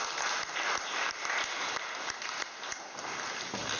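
Audience applauding, many hands clapping, dying down near the end.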